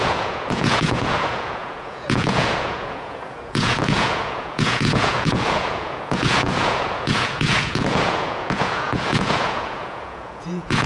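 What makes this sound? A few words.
fireworks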